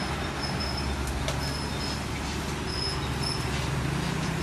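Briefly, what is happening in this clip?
Doosan 220LC-6 crawler excavator's diesel engine running steadily with a low rumble as the boom lifts a loaded bucket of soil. Faint short high tones come and go above it.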